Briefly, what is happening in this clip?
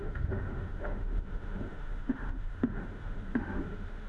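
Sailing yacht under way in strong wind and rough water: a steady low rumble of wind on the microphone and rushing water, broken by scattered knocks and thuds.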